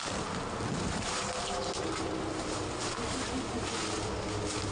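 Footsteps through dry leaves, twigs and brush on a wooded forest floor, with a sharp snap shortly after the start and a few lighter cracks later, over a faint steady background hum.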